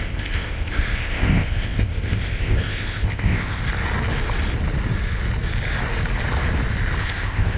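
Steady rush of wind buffeting the microphone, with a heavy low rumble, as a mountain bike rolls along a dirt singletrack; a few faint clicks and crunches of the tyres on the trail come through it.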